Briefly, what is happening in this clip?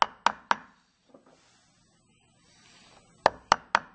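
A wood chisel being struck to outline a hinge mortise in a pine box edge, giving sharp knocks.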